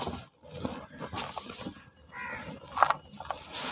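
Hands crumbling and squeezing dry cement powder and small cement lumps against a plastic tub, making irregular crunchy, dusty rubbing sounds in short bursts, with one sharper crack about three seconds in.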